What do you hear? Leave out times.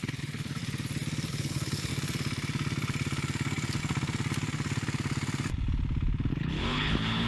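Dirt bike engine running steadily at idle.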